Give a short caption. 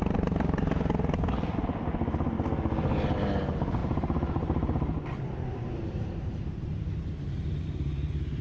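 Motorcycle engine revving as it rides, its pitch climbing and dropping again and again in steps as it works through the gears, with wind rumble on the microphone. The engine note eases off and drops in level a little past the three-quarter mark.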